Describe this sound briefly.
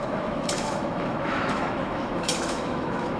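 Steady hum of a metro station ticket hall.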